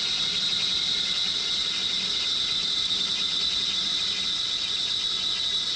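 A steady high-pitched squeal over a constant hiss.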